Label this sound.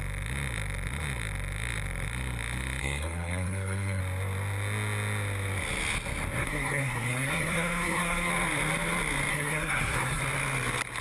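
ATV engine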